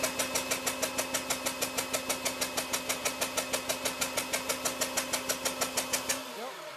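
An external motorcycle starter spins a KTM LC4 660 single-cylinder engine over for an ignition-timing check. It makes a steady whine with a regular pulse about six times a second. About six seconds in it stops, and the whine falls away.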